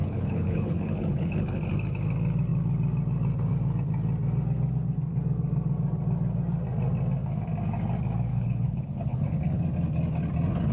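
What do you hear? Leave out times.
Built 350 cubic-inch V8 of a propane-fed, Blazer-based rock-crawling truggie running steadily as the rig crawls over rocks.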